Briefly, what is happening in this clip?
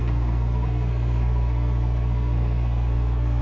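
A JCB backhoe loader's diesel engine running steadily as the machine drives slowly, heard from inside the cab: a constant, loud low drone that does not change in pitch.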